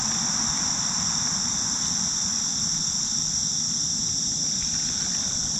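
Steady, high-pitched insect chorus with a faint low rumble underneath.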